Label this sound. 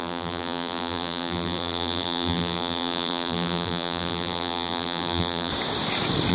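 insects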